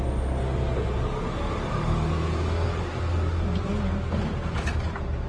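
Steady low rumble of road traffic, a heavy motor vehicle running. A couple of light clicks come about four and a half seconds in.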